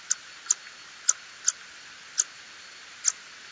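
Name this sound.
bat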